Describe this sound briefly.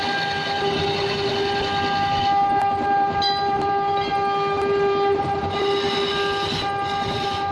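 Wood lathe running with a steady motor whine, while a hand-held turning tool cuts the spinning wooden workpiece in intermittent scraping passes.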